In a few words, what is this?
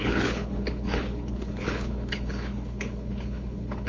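chewing snack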